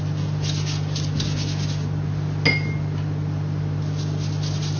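Soft strokes of a watercolour brush on paper, then a single light clink with a brief ring about two and a half seconds in, over a steady low hum.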